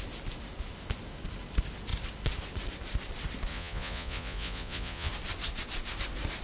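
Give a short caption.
Fingertips and long fingernails rubbing and scratching over the bare skin of a man's neck and shoulders, close to the microphone: a steady run of many quick, soft, scratchy strokes.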